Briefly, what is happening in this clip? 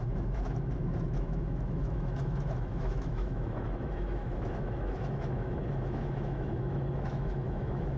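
Kurobe Gorge Railway trolley train's electric locomotive running along narrow-gauge track, heard from the driver's cab: a steady low rumble of motors and wheels, with scattered light clicks from the wheels on the rails.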